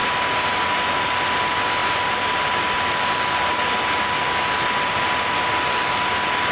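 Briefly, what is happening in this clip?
Cabin noise of a small single-engine propeller plane in flight.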